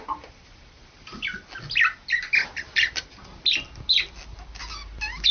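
Budgerigar chirping and warbling: a quick, continuous run of short, varied chirps that slide up and down in pitch, starting about a second in and loudest near the end.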